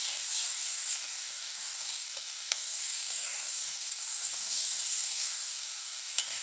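Meat sizzling as it fries in a wok, stirred with a metal spatula that clinks sharply against the pan a few times.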